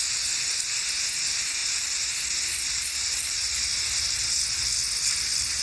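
Aerosol spray paint can (Krylon Fusion for plastic, gloss white) spraying in one continuous steady hiss as the nozzle is held down.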